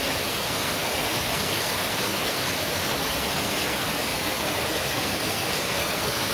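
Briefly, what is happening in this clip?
Heavy rain pouring steadily, an even hiss with no change in level.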